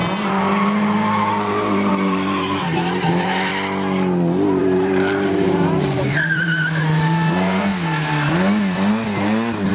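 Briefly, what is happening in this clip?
Rally car engines revving hard through corners, the pitch climbing and dropping over and over with gear changes and throttle lifts.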